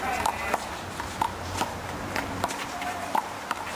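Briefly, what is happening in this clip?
Voices of players and onlookers talking and calling out, with irregular sharp smacks of a small rubber handball struck by hand and rebounding off the wall during one-wall handball play.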